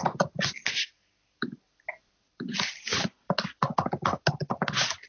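Typing on a computer keyboard: quick runs of key clicks, a short burst at first, a few scattered taps, then a longer, denser run of typing.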